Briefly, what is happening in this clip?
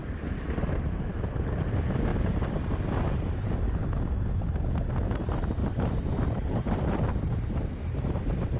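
Wind buffeting the microphone over the steady running of a 250cc scooter engine on the move.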